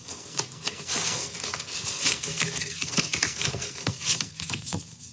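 Cardboard meal-kit box and its printed card sleeve being handled: irregular rustling and scraping with many light taps and knocks.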